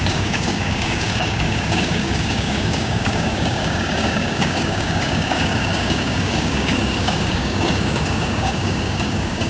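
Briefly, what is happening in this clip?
Passenger train rolling slowly past: a steady low hum of the running train with scattered clicks of wheels over the rail joints.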